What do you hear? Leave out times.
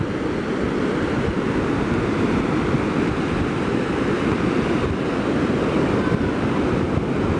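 Wind rumbling on the microphone over a steady wash of sea surf.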